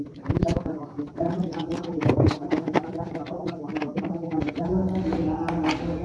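Indistinct voices talking in the background, with scattered sharp clicks and rustles from plastic wiring-harness connectors being handled.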